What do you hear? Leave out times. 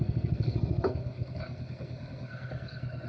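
Motor scooter engine idling with a fast, even putter.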